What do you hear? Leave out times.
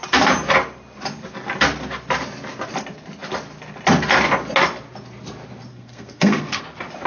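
Irregular plastic-and-metal clatter, clicks and knocks of a washing machine's control panel and circuit-board housing being worked loose from the frame and lifted off.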